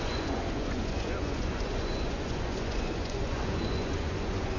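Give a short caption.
Heavy rain falling, a loud constant rushing hiss with a low rumble underneath.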